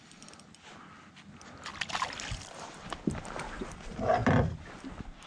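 Knocks and scuffs of handling in a small fishing boat as a landing net is picked up off the carpeted deck, with a louder thump about four and a half seconds in.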